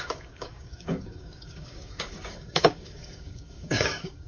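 Spaghetti in meat sauce being stirred in an enamelled pot: wet squelching with a few sharp clicks of the spoon against the pot, the sharpest about three seconds in. A cough near the end.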